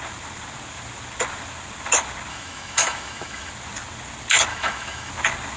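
Several faint, irregularly spaced clicks over a low hiss, the loudest about four and a half seconds in.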